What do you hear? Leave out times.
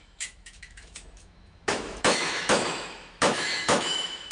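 Handgun firing a string of rapid shots at steel plate targets, the steel ringing with a clang after hits. The shots come in quick bursts with short pauses between.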